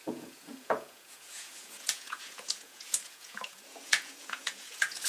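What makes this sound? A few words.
mallet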